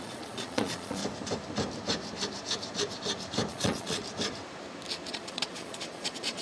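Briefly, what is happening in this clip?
A blade scraping old gasket sealant off the metal mating flange of a machine gearbox in quick, repeated strokes.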